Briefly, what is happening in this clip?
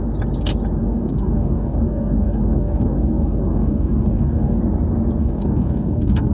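Steady low rumble of a car driving along a city road, heard from inside the cabin: tyre and engine noise without speech.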